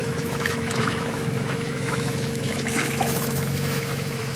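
Boat motor running faintly with a steady hum, under light wind and water noise.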